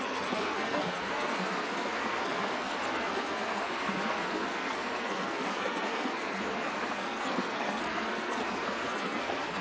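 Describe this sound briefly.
Shallow stream running over stones and a brushwood barrier, a constant, even rush of water.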